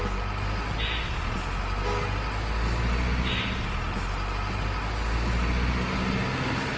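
Heavy diesel truck engine sound running with a steady low rumble, with two short hisses about a second and a half and about three and a half seconds in.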